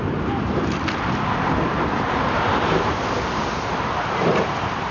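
Steady wind rumble on the microphone, with a rushing noise that swells and fades in the middle and a couple of faint clicks.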